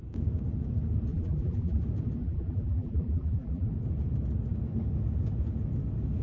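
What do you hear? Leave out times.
Truck driving on a highway: a steady low rumble of engine and road noise, heard from the cab.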